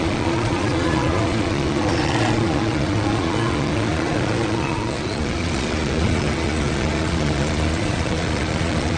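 Aquarium tanks' filters and pumps running: a steady trickle of water over a constant low hum.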